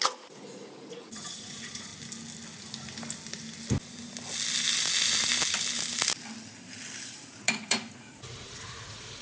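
Oil sizzling as chopped onions fry in a nonstick pan, with a few sharp clicks. The sizzle swells loudest for about two seconds midway.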